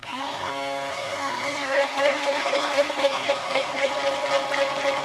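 Handheld stick blender switching on about a third of half a second in, spinning up quickly and then running with a steady motor whine. It is blending mica colorant into cold-process soap batter in a plastic pitcher.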